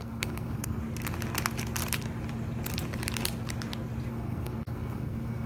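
Clear plastic bag of cinnamon sticks crinkling as it is handled: a run of sharp crackles for about three seconds, over a steady low hum.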